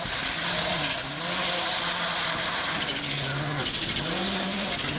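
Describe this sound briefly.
Rally car engines at high revs on gravel stages, the pitch climbing and dropping again and again as the gears change.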